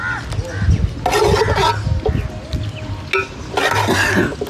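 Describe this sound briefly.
Cooking utensils knocking and scraping against a pot.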